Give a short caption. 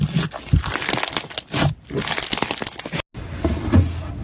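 Crunchy slime squeezed and poked by fingers: crisp crackling and popping in repeated short bursts as beads and small clay slices in the slime crunch.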